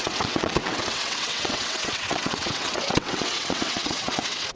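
Fireworks going off: a dense crackling hiss packed with sharp pops, with a few louder bangs about a second in and again near three seconds. The sound cuts off suddenly near the end.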